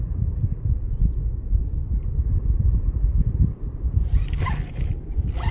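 Low, uneven rumbling noise on the camera microphone, with a short hiss about four seconds in.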